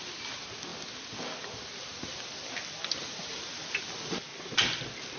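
Food deep-frying in hot oil: a steady crackling sizzle, with scattered clicks and knocks of utensils, the loudest knock near the end.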